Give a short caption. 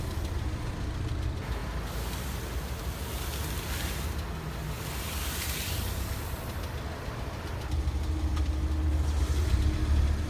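A car's engine running at low speed while its tyre rolls onto and crushes blocks of floral foam, with a few short crunches.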